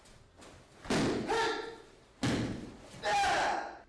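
Thuds of a body being thrown onto the mat during a kempo throwing kata, with sharp kiai shouts. There are three loud, sudden bursts a little over a second apart, and the last is a drawn-out shout.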